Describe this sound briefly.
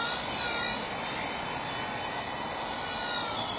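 Blade mCP X micro RC helicopter in flight: a high-pitched electric-motor whine with rotor buzz, its pitch and loudness rising and falling with the throttle.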